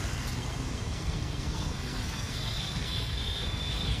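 Heavy city road traffic from a two-wheeler in a crowd of motorcycles, scooters and microbuses: steady engine and road noise with a low rumble.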